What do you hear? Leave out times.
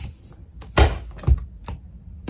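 A deck of reading cards being handled and drawn: irregular clicks and taps of cards being shuffled and set down.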